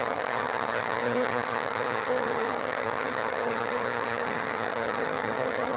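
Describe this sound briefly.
A large concert audience applauding and stirring in a dense, steady wash, heard through an old, narrow-band recording, with a few faint brief instrument notes from the orchestra.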